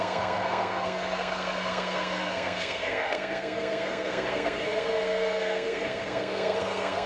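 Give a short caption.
Stick blender running at reduced speed in a tall beaker, whirring steadily as it emulsifies egg, garlic and oil into aioli while the blade is drawn slowly upward.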